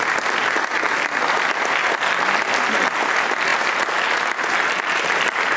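Audience applauding, a dense, steady patter of many hands clapping that cuts off suddenly near the end.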